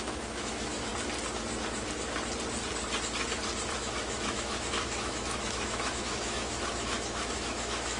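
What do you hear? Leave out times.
Pan of onions frying in olive oil, sizzling and crackling steadily as the splash of white wine cooks off.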